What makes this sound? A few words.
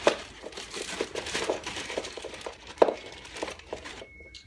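rustling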